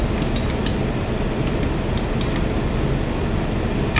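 A few faint, scattered clicks of a computer mouse and keyboard over a steady background hiss and hum, the clearest click near the end.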